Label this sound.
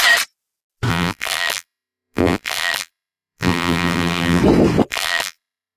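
camera shutter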